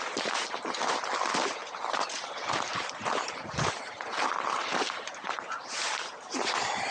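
Footsteps on a gravel path at a slow walking pace, about two steps a second.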